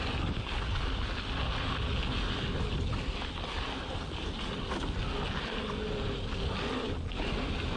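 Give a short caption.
Wind rushing over the camera's microphone as a Giant Talon hardtail mountain bike rolls along dirt and gravel singletrack, its tyres crunching and the bike giving the odd click over bumps.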